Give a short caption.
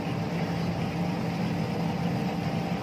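Compressed-air paint spray gun hissing as a coat is sprayed onto a plastic motorcycle panel, the hiss stopping for a moment several times as the trigger is let off between passes. A steady machine hum runs underneath.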